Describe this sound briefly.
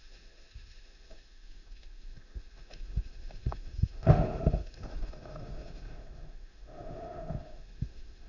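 Underwater sound heard through a submerged camera.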